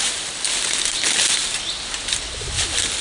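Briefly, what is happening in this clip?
Grass being cut and gathered by hand: several irregular swishing, rustling strokes through grass stalks.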